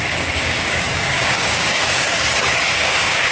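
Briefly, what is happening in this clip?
Grated bottle gourd and mawa mixture sizzling in a metal kadhai as it is roasted nearly dry.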